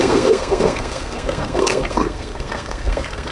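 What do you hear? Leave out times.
Seawater washing up against shoreline rocks and trickling back off them.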